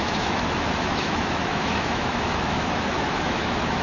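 Steady, even noise of a JR Kyushu 787 series electric express train standing at the platform with its equipment running.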